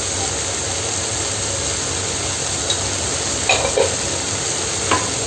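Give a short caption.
Chopped onion and tomato sizzling in oil in a nonstick kadai while being stirred with a wooden spatula, with a few light knocks of the spatula against the pan.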